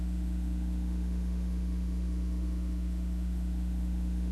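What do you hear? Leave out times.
Steady electrical mains hum with its overtones over a faint hiss, unchanging throughout, with no other sound.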